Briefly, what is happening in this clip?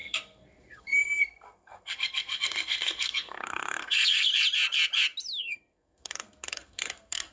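Javan myna singing in full voice.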